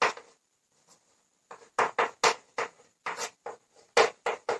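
Chalk writing on a blackboard: a series of faint, short taps and scrapes, about a dozen strokes, mostly from about two seconds in.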